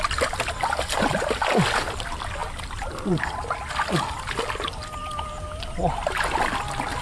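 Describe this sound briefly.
Shallow muddy water splashing and trickling as hands grope and scoop through mud and water, with a few short falling tones now and then.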